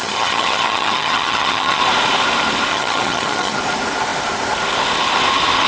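Cooling fan of an Acer Aspire 5755G laptop blowing out through the side vent: a steady whoosh with a faint whine in it, easing slightly in the middle and rising again near the end. The fan noise is excessive, which the owner takes for a defect.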